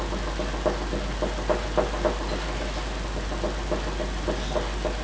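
A metal teaspoon stirring espresso in a glass mug, clinking lightly against the glass in a run of soft, irregular ticks a few times a second.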